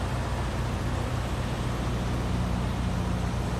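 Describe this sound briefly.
Steady low hum of idling truck engines, an even drone with no starts or stops.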